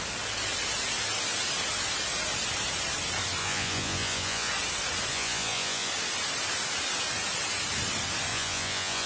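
Fast, muddy floodwater rushing across a road in a loud, steady, hissing torrent.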